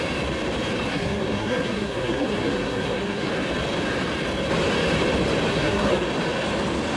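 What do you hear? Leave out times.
Norfolk Southern diesel freight locomotive blowing its horn as it passes close by.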